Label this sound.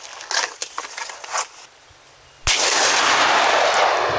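revolver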